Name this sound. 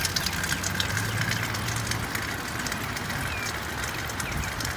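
rain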